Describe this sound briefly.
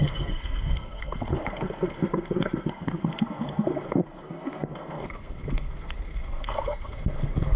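Underwater sound picked up by a GoPro held under the surface: muffled swishing and gurgling of water moving around the camera.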